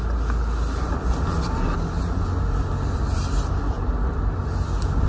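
Steady low rumble of road and engine noise heard inside a car's cabin.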